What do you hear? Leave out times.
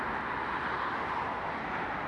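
Steady, loud outdoor street noise.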